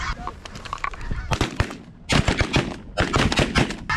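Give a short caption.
A large flock of snow geese calling continuously overhead, a dense, constant chatter of honks, cut through by repeated volleys of shotgun fire, many shots in quick clusters.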